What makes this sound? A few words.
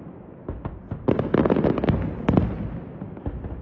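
fireworks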